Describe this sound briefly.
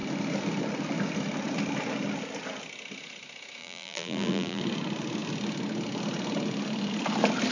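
Panda compact portable washing machine running a wash.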